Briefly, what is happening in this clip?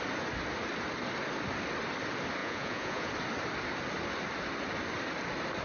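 The Azusa River, a clear, shallow mountain river, rushing steadily over its stony bed.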